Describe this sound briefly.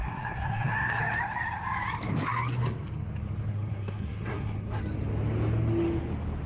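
Car tyres squealing in long wavering stretches as a car spins donuts, over the steady drone of its engine.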